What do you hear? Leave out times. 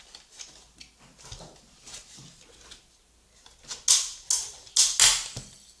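Plastic FPV goggles (Skyzone Cobra X V4) being handled, with light taps and rustles.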